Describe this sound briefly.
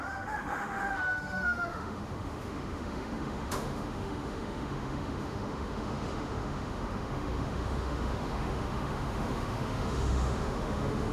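Diesel locomotive hauling a container freight train approaches.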